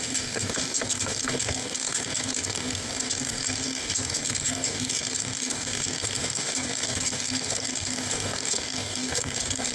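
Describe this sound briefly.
Constant crackling hiss with a steady low hum underneath, unchanging throughout: the background noise of a live webcam's microphone.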